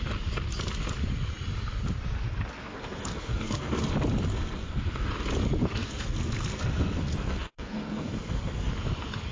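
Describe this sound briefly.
Mountain bike riding down a rough dirt trail: tyres rolling and crunching over the ground while the bike rattles and clatters, under a heavy low rumble.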